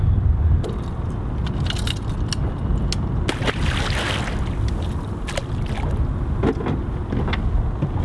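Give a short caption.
Wind rumbling on the microphone in an open boat.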